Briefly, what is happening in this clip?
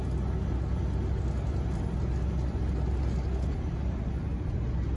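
Semi-truck diesel engine and road noise heard from inside the cab while driving on the highway, a steady low drone.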